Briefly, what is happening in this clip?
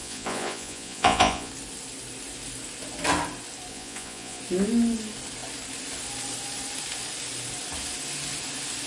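Sausage, bacon and chickpeas frying in oil in a nonstick pan.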